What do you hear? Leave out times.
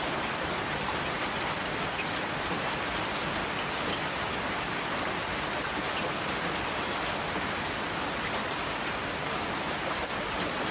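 Steady rain falling, an even hiss with occasional sharper drop ticks.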